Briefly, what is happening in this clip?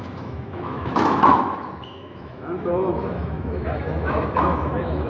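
A frontón ball striking the front wall and floor of the court in a rally: a string of sharp knocks at uneven spacing, with people talking in the background.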